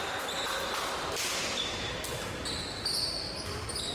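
A basketball bouncing on a gym's hardwood floor in a game, with repeated thuds. Short high squeaks come in over the second half, against the echoing noise of the hall.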